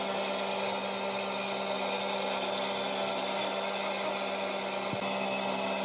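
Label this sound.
power tool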